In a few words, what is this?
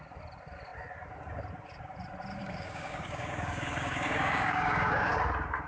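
vehicle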